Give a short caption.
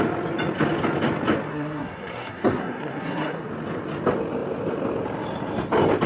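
Workshop sounds around an engine block being overhauled: scattered metal clinks and knocks as parts are handled, with voices in the background.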